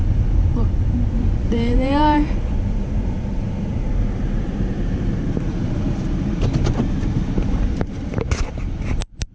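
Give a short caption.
Steady low rumble of a Chevrolet on the move, heard inside its cab: engine and road noise.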